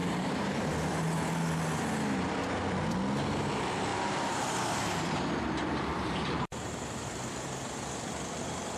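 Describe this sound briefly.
Heavy road traffic at an intersection: trucks and cars driving past close by, with steady engine and tyre noise.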